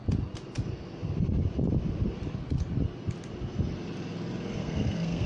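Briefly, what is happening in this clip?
Light clicks and soft knocks from a smartphone being handled and turned over in the hands.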